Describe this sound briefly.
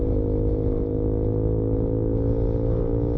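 KTM Duke motorcycle with its exhaust baffle removed, running loud under way.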